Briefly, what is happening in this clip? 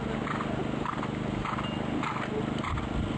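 Horse cantering on sand arena footing.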